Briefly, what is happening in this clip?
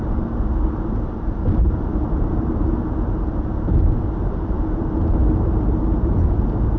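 A car driving, heard from inside the cabin through a dash cam's microphone: a steady low rumble of engine and road noise, with a few faint clicks.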